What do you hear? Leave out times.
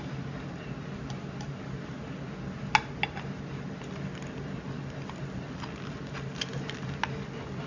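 Handling noise from a cotton-gloved hand moving a small plastic figure and brushing against the camera: scattered clicks and knocks.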